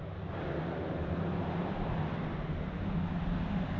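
Motocross motorcycle engines running, a steady drone under a loud rushing noise.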